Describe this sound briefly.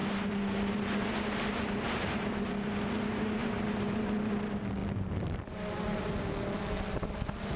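DJI Phantom quadcopter's motors and propellers running with a steady hum, heard from the camera on board.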